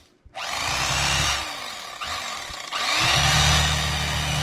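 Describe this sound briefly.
Mister Twister Electric Fisherman electric fillet knife running as its blades cut a fillet off a trout along the backbone.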